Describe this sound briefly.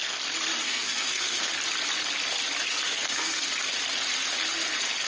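Steady trickle of running water in a koi pond.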